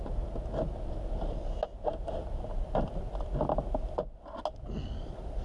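Plastic interior trim panel being pulled off a van's side wall: a series of sharp clicks and snaps from about one and a half to four and a half seconds in as its retaining clips let go, over a steady low rumble.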